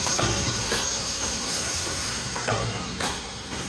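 Small paper cup forming machine running: a steady mechanical hiss with sharp knocks from its stations every half second to a second, and a faint high whine that rises over the first second and then slowly falls.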